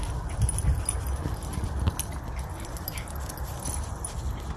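Two puppies play-wrestling on grass, making small dog noises, with scattered short clicks and knocks.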